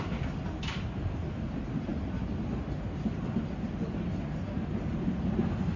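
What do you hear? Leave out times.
R142 subway car running at speed, heard from inside the car.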